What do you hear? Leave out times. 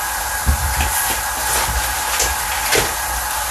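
Egg-coated toast frying in a nonstick pan: a steady, fairly faint sizzle with scattered small crackles and pops.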